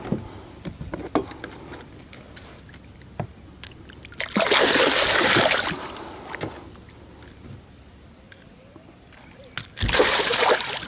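A hooked bicuda thrashing at the water's surface beside a kayak, still fighting the line: two bursts of splashing, about four seconds in and again near the end.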